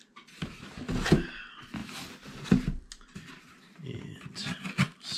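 Scissors cutting along the packing tape of a cardboard shipping box: scraping cuts with several sharp clicks and knocks of blade and box, the loudest about one and two and a half seconds in.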